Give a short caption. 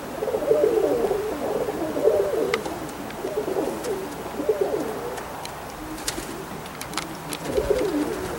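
Domestic pigeons cooing: low, bubbling coos in repeated bouts that come and go with short pauses.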